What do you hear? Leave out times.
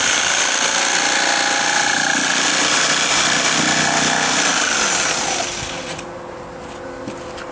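Corded jigsaw with a small blade cutting an opening through a plastic car bumper cover along a metal template; its motor runs at a steady pitch.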